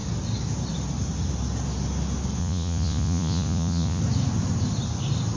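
Small birds chirping, short high notes repeating again and again, over a steady low rumble.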